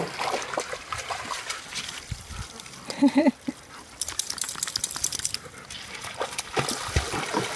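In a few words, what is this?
water splashing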